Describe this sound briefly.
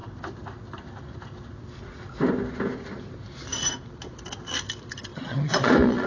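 Metal clinks and clanks of a wrench and the steel drain plug being handled against the oil pan.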